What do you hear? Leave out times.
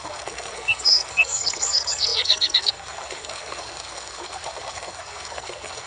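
Steady rushing of running water.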